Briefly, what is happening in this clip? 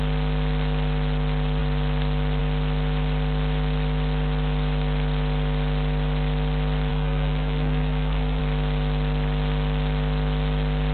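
Steady electrical mains hum with a buzz and hiss, unchanging throughout; the passing narrowboat is not heard.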